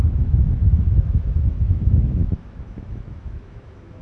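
Wind buffeting the microphone: a gusty low rumble that drops away suddenly about two and a half seconds in, leaving faint low background noise.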